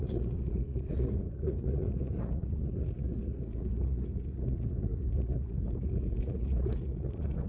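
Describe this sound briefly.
Wind buffeting the microphone of a bike-mounted GoPro Hero 6 as a knobby-tyred bicycle rolls over asphalt, with a steady low rumble and many scattered small clicks and rattles.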